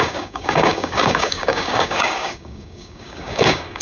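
Packaging rustling and crinkling as a hair bundle is pulled out of its small cardboard box: a handful of short rustles, with a louder one near the end.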